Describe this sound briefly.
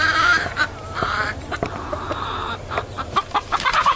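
Chickens clucking.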